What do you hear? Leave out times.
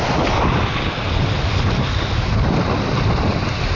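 Loud rushing of whitewater rapids around a packraft, with wind buffeting the microphone.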